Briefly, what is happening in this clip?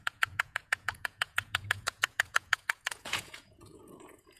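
Eggs being whisked in a bowl.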